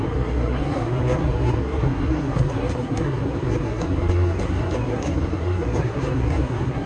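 A pencil being sharpened on the blade of an upturned wooden hand plane: light scratching and scraping of wood and graphite against the steel iron, over a steady low hum.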